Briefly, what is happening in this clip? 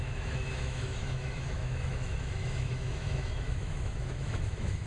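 Double-stack container train's loaded well cars rolling past.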